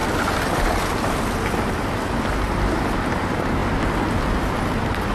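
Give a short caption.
Rainy town-square street ambience.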